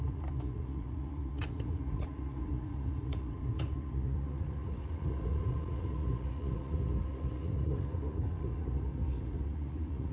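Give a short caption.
Steady low roar of gas burners heating the melting furnace and the die. Over it come scattered sharp metallic clanks and clicks as the aluminium die, its clamps and steel tools are worked by hand.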